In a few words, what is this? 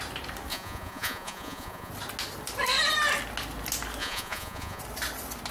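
cat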